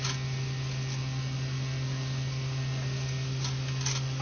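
A steady low hum, with faint crackles and rustles of a plastic insulator sheet being handled and pressed onto a circuit board, near the start and again about four seconds in.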